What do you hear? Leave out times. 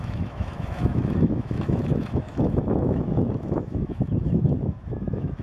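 Wind buffeting the microphone outdoors: an uneven low rumble that rises and falls in gusts.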